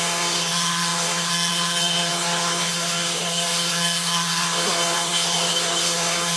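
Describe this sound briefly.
Makita cordless random orbital (DA) sander running steadily with a steady hum, a 1200-grit wet-and-dry pad wet-sanding a stainless steel lock pick held down on a granite slab.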